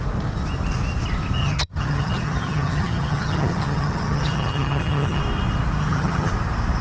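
Outdoor park ambience: birds chirping and a steady high insect buzz over a steady low rumble, with a brief break in the sound about one and a half seconds in.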